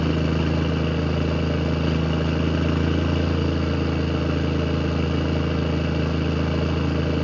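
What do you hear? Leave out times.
Engine running, its pitch swinging up and down as if revved.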